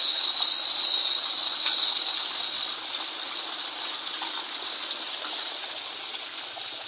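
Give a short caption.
Water running in an irrigation channel: a steady rushing with a steady high-pitched whine above it, fading gradually away.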